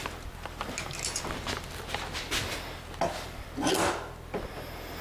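Light wooden knocks, clicks and rubbing on a hardwood workbench as a small stop is set into a bench dog hole and a thin wooden strip is slid into place against it. The sharpest knock comes about four seconds in.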